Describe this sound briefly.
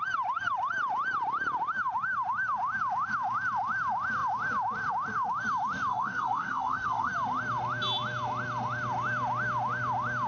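Vehicle siren in a fast yelp.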